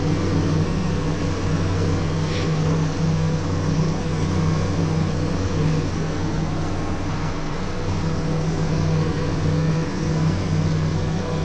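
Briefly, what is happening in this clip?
Twin Garrett TPE331 turboprop engines of a Merlin IIIB, fitted with five-blade MT propellers, running steadily on the ground as heard inside the cockpit: a constant drone with a propeller hum.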